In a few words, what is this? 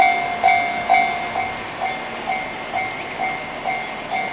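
crossing bell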